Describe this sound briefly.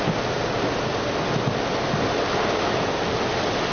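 Torrential rain pouring down, a dense steady hiss that fills everything.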